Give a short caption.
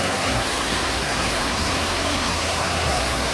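Waterfall: a steady rush of falling water, an even hiss with a low rumble underneath.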